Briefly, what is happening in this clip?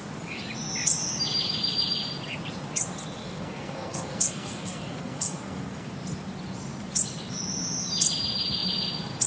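Birdsong.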